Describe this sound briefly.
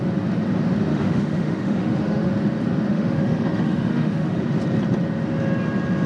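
Boeing 737's jet engines at takeoff thrust, heard inside the cabin over the wing: a steady, loud roar with rumble through the takeoff roll and on into liftoff.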